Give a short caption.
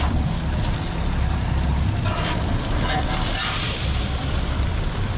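Grouper fillet sizzling over the hissing burners of a gas grill, with a slotted metal spatula scraping on the grill grates several times.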